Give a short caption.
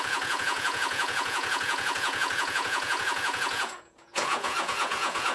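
Scooter's electric starter cranking its 180cc engine, which does not catch.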